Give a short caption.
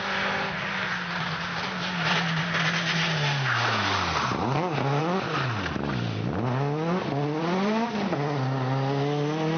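Rally car engines at hard throttle on a tarmac stage, revving high with quick lifts and gear changes that make the pitch swoop up and down again and again.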